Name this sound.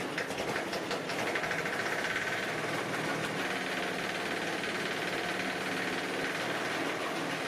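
diesel engine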